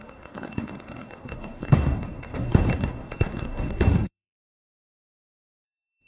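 Dense crackling noise full of sharp pops and hits, which cuts off suddenly about four seconds in. After two seconds of silence a single bright notification ding rings out near the end.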